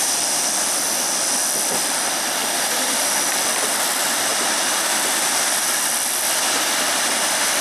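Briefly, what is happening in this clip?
Steady rush of a small waterfall pouring over rocks into a stream, an even hiss that swells a little now and then.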